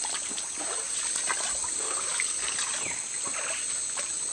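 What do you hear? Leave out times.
Shallow jungle stream trickling, under a steady high-pitched drone of insects.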